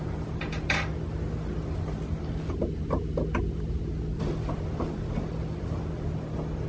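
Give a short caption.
A screwdriver loosening the mounting screws of a wall dimmer switch, giving scattered small clicks and scrapes over a steady low hum.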